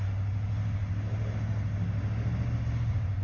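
RAM 1500 pickup's engine running steadily at low revs, a low even hum, as the truck creeps forward.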